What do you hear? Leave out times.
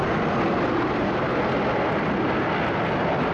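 Airbus A330-200's two Pratt & Whitney PW4168A turbofans running at taxi power: a steady jet rush that slowly grows louder.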